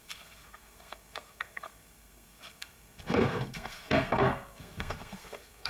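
Plastic RC stick transmitters being handled and set down on a wooden table. A few light clicks come first, then heavier knocks about three and four seconds in, and another just before the end.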